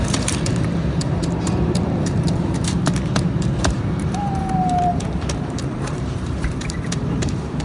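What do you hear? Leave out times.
Steady low city traffic rumble.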